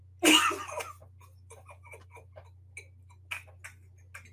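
A burst of laughter about half a second in, then short stifled giggles and mouth clicks at uneven intervals, over a steady low electrical hum.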